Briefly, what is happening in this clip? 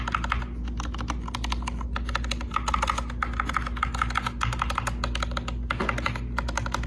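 Rapid typing on a compact 60% mechanical keyboard: a continuous run of keystroke clicks, broken by a few brief pauses.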